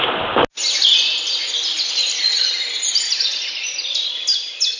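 Birds chirping: many short, high, quickly falling chirps over a faint hiss, following a brief stretch of room noise that ends in a click and a sudden cut.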